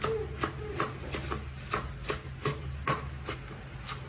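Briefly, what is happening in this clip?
Cleaver chopping green onions on a wooden cutting board.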